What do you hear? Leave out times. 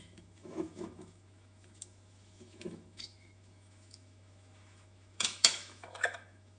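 Scattered clicks, clinks and rubbing of metal and glass as a rabbit-style lever corkscrew and its foil cutter are worked on a wine bottle.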